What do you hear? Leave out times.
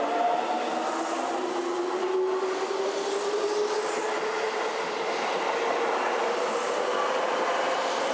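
Seibu 6000 series electric train pulling away: its motors give a whine of several tones rising steadily in pitch as it accelerates, with wheels clattering over rail joints as the cars pass.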